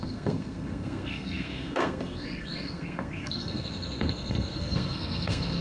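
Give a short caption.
Birds chirping in short, scattered calls.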